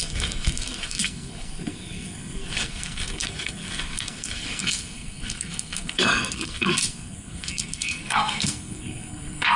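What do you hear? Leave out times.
Irregular rustling and light clicks of a cast net being handled and pulled through the hands, with a few sharper knocks. Birds chirp faintly now and then.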